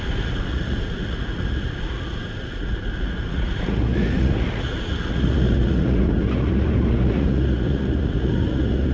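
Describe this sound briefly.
Wind buffeting the microphone of a camera on a tandem paraglider in flight.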